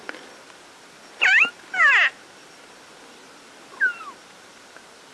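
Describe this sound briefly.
Elk mewing: short, high calls that slide down in pitch.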